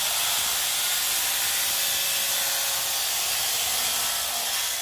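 Handheld circular saw running under load, cutting steadily across a wooden patio beam.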